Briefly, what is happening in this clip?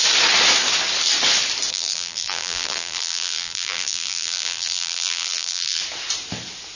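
Plastic sheeting rustling and crinkling in irregular bursts.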